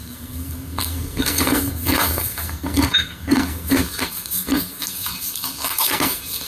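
Bamboo tea whisk working thin matcha in a ceramic tea bowl: a run of irregular light scrapes and clicks against the bowl.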